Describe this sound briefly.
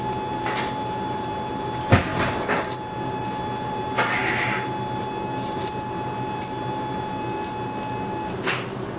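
Electrosurgical generator tone sounding steadily while an electrocautery pencil cuts scar-tissue capsule, over a steady operating-room hum.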